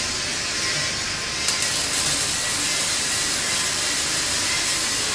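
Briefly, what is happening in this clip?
A robotic MIG welding arc burning steadily on a steel frame, giving a dense, continuous crackle that does not break off.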